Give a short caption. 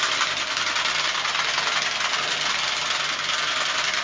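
Battery-powered camouflage toy pistol firing with a loud, fast rattling machine-gun sound, in long bursts broken by several short pauses.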